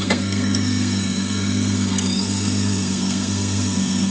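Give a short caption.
2009 Dodge Charger idling with a steady low hum, heard inside the cabin.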